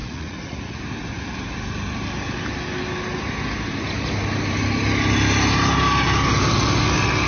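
Street traffic: steady road noise, with a passing motor vehicle growing louder from about halfway through, loudest about five to six seconds in, then easing off.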